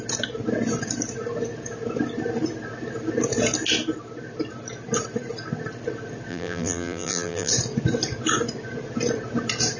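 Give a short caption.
Close-up eating sounds: wet lip smacks, chewing and finger licking as fried fish and steamed carrot are eaten by hand, in scattered short clicks over a faint steady hum.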